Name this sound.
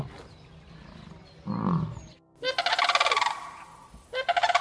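bison, heron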